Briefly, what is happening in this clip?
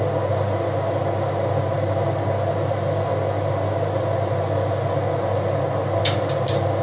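Steady electric hum of a running kitchen appliance.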